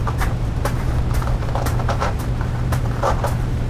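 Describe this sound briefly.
Irregular plastic clicking and clacking of a Gigaminx puzzle's layers being turned by hand, mixed with soft taps of a juggling ball being caught.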